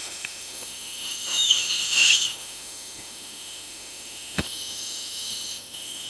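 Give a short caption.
Dental surgical suction hissing, louder in irregular stretches.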